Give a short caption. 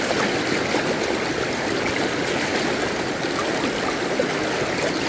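Shallow mountain stream flowing steadily over stones, a close, even rushing babble of water.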